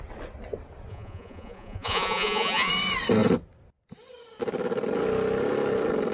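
24-volt brushless cordless drill running twice, driving a screw into a wooden batten. First a short run whose whine rises and then falls, then after a brief pause a steady run of about three seconds.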